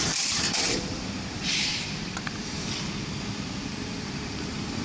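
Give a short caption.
PKE-800 semi-automatic book case making machine running its cycles.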